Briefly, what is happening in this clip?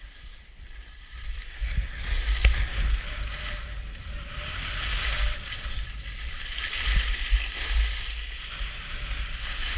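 Skis scraping and carving over packed snow, with a swell of hiss on each turn, while wind buffets the action camera's microphone with a low rumble; both grow louder as the skier picks up speed.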